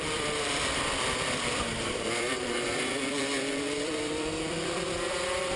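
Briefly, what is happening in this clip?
Rotax Junior Max 125cc two-stroke kart engine heard onboard under racing load.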